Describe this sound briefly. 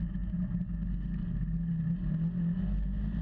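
Polaris RZR 900 side-by-side's twin-cylinder engine running steadily, with a low rumble and no big changes in revs.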